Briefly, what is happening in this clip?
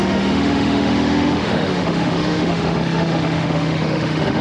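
2017 Harley-Davidson Road Glide Special's Milwaukee-Eight 107 V-twin, heard from the rider's seat. It eases off with a few sharp clicks.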